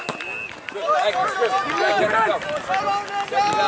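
Voices shouting across a soccer field during play, with calls from players and the touchline that are too distant to make out.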